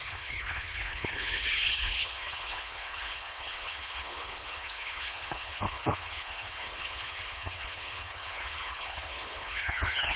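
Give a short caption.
Steady high-pitched chorus of insects.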